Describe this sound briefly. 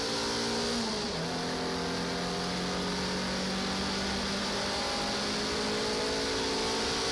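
Interior sound of an MG MGF race car at racing speed: the engine's pitch repeatedly climbs as it accelerates and falls as it slows, over heavy wind and road noise.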